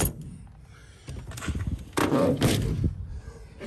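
Handling noise from storing gear in a pickup truck's tool compartment: a sharp knock, then a couple of seconds of rattling and clunking, and another knock near the end as a hand works the compartment door's paddle latch.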